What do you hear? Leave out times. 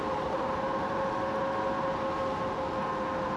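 Kaabo Wolf King GT electric scooter's dual hub motors whining steadily at cruising speed, over wind and tyre noise.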